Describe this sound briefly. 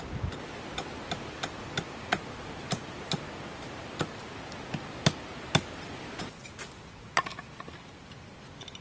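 Bamboo tubes being cut and chopped by hand with a saw and a machete: irregular sharp knocks and taps.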